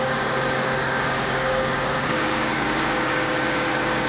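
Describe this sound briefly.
Steady running of engines and machinery at a dry batch concrete plant while a truck mixer stands under the loading point, holding several steady humming tones.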